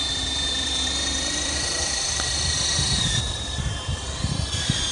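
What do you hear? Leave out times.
Small electric radio-controlled helicopter (Green Machines F45) flying, its motor and rotors giving a steady high whine that rises and falls in pitch as the throttle changes.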